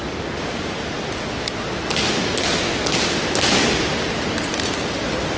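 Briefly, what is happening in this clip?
Drill boots stamping on a concrete arena floor.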